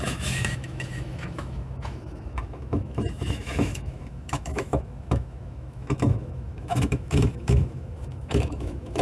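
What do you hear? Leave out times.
Irregular light clicks, taps and knocks of a PVC pipe being handled and fitted up under an SUV's cargo-area roof, louder in small clusters, over a steady low hum.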